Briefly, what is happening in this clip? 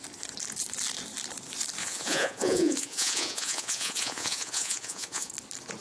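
Foil wrapper of a Yu-Gi-Oh! Metal Raiders booster pack being torn open and crinkled by hand, a dense rapid crackling.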